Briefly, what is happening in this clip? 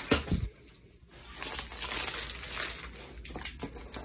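Packaging being torn open and handled: irregular bursts of tearing and crinkling, with a few sharp knocks.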